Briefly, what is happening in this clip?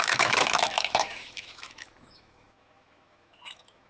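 Plastic toy cars cracking, snapping and crunching as a car tyre rolls over and crushes them.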